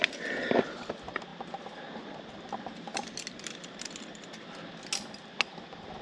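Carabiners and quickdraws clinking on a rock climber's harness during a lead climb: scattered light metallic clicks and ticks, with a few sharper knocks.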